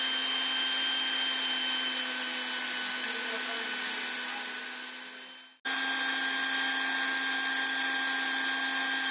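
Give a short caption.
Toplink PVC hot-air welding machine running: a steady blowing whir like a hair dryer.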